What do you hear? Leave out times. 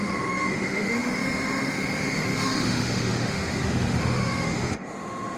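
ACE AF15E battery-electric forklift's electric motors whining, the pitch rising and falling as the mast lifts and the truck drives.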